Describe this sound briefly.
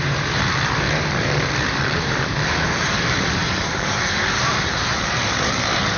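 A pack of motocross motorcycles racing up the dirt track, many engines revving together in one loud, steady buzz.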